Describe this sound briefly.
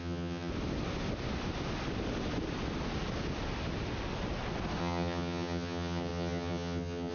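Heavy wind rushing over an action camera's microphone on a moving Benelli Imperial 400 motorcycle, with the bike's single-cylinder engine running steadily underneath.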